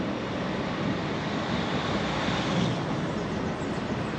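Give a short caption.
Vehicle engine, tyre and wind noise while driving on a rough, potholed road: a steady rumble.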